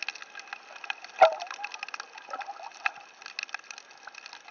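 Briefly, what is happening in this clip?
Underwater sound from a camera submerged on a coral reef: a steady wash of water with gurgling and many short, sharp clicks and crackles scattered throughout.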